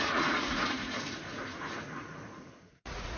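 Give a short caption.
Hotel toilet flushing.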